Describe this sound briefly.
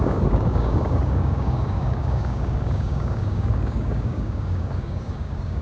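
A vehicle driving, a steady low engine and road rumble with wind buffeting the microphone.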